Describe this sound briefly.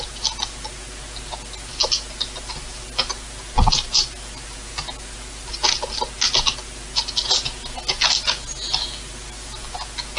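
Typing on a computer keyboard: irregular key clicks in short runs.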